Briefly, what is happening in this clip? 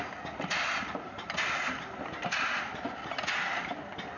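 Replica 1769 Cugnot steam fardier under way.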